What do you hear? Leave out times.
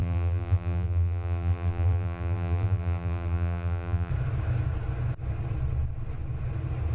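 A 2014 Ford Mustang's 3.7-litre V6 running as the car drives at road speed. Heavy wind rumble on the microphone of a camera mounted outside on the hood covers much of it.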